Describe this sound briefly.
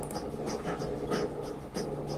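Scratchy rustling and irregular light clicks from a hand-held camera's microphone being handled, over a steady faint hum.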